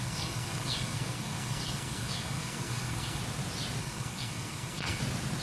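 A small bird chirping faintly, short falling chirps about twice a second, over a low steady hum. One sharp click about four and a half seconds in.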